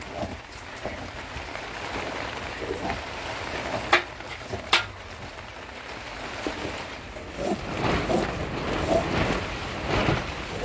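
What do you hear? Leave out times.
Steady rain in a storm.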